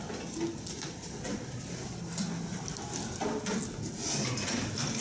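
Scattered clicks, knocks and rustles of objects being handled and gathered up, coming thicker and loudest over the last two seconds.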